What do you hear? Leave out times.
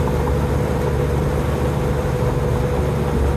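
Komatsu D53P bulldozer's diesel engine running steadily under a constant load, with a steady whine.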